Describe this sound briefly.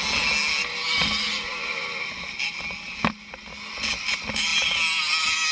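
Small two-stroke motorcycle engines revving hard at a race start, the rider's own engine buzzing close to the camera and rising in pitch as it accelerates away.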